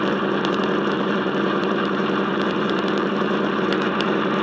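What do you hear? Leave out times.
Sound-fitted model Class 55 Deltic diesel locomotive: the DCC sound decoder's recorded Deltic engine sound, played through the loco's speakers, running steadily.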